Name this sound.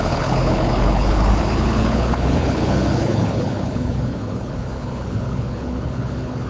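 bus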